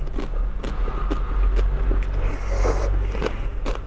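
Close-miked biting and chewing of a frozen black ice-cream bar: repeated sharp, irregular crackles as the frozen bar is bitten and worked in the mouth, over a steady low hum.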